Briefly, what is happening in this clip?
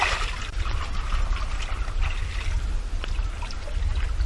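Shallow seawater splashing and trickling as a swimmer pushes through a narrow rock gully.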